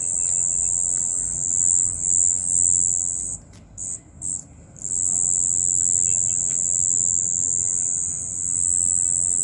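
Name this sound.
cricket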